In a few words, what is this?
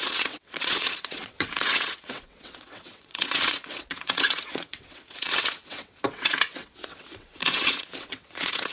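slime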